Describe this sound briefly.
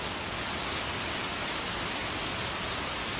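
Heavy tropical downpour: a steady, even hiss of rain, with scattered individual drops ticking close by.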